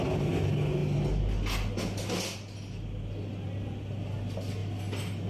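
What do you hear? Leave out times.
Scattered metallic knocks and clinks as a motorcycle crankshaft assembly and its connecting rod are handled, turned and set against a steel truing stand, over a steady low background hum.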